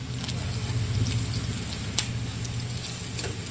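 Sliced onions frying in hot mustard oil in a metal kadai, sizzling steadily over a low hum, with a few sharp clicks as a metal spatula knocks against the pan while lifting the onions out.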